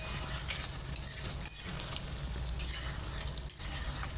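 Chicken curry with fried potatoes sizzling in an aluminium pot while a metal spoon stirs it, with a few short scrapes and clinks of the spoon against the pot.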